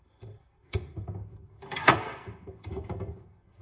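Metal clicks and clanks of pliers working at the steel window-regulator mechanism and its small locking clip. The loudest is a sharp clank about two seconds in, with a short ring.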